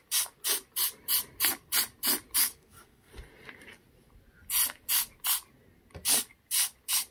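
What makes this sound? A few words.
aerosol can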